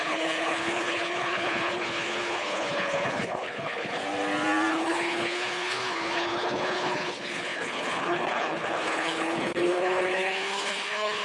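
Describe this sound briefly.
MotoGP racing motorcycles' 1000 cc four-stroke engines passing at speed in three waves. In each wave the engine pitch rises and falls with the throttle and gear changes as the bikes go by.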